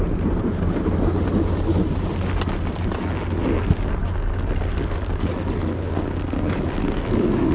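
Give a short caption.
Wind rushing over the microphone, a steady noise with some thin clicks and scrapes on top.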